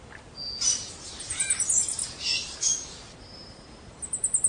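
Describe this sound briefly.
A bird calling over and over.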